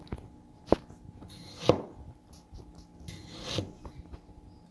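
A freshly sharpened kitchen knife slicing a tomato on a plastic cutting board: soft slicing and scraping through the flesh, with a few sharp taps, irregularly spaced, as the blade meets the board.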